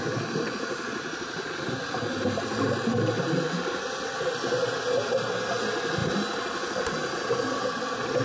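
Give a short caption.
Underwater noise around working scuba divers.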